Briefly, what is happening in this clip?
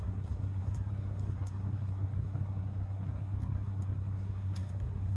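A vehicle's engine running steadily at low speed, a constant low drone, while towing a track-grooming drag over packed snow, with scattered light clicks over it.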